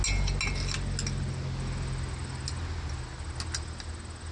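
Scattered light metallic clicks and clinks of tools and chainsaw parts being handled, several close together in the first second and a few more later. Under them runs a low steady hum that slowly fades.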